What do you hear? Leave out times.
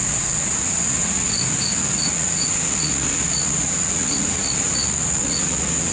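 Steady, high-pitched insect trill over a faint low hum.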